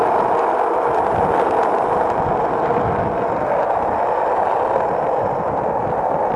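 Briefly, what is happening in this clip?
Skateboard wheels rolling steadily over asphalt, a constant rolling noise with no break.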